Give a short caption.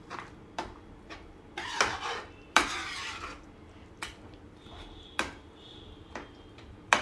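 Steel spatula stirring and scraping thick vegetable bhaji in a steel kadhai.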